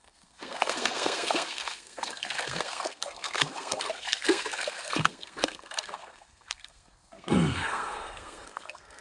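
A hooked redfin perch splashing and thrashing in shallow river water as it is drawn in to the bank: a busy run of splashes starting about half a second in, a short lull, then another burst near the end.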